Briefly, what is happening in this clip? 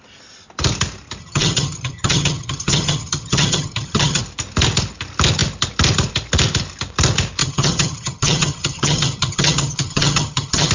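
Speed bag being punched in a fast, steady rhythm, the bag rattling against its rebound platform.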